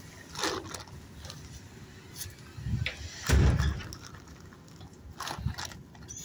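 A few scattered knocks, with one loud bang about three seconds in.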